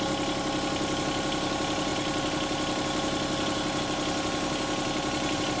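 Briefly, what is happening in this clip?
Yanmar 3TNV70 three-cylinder diesel engine of a 2008 John Deere 2653B mower running at high speed.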